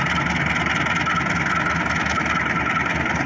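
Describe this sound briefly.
Diesel-electric locomotive engine running steadily as the locomotive passes slowly close by, hauling passenger coaches at reduced speed over newly laid track.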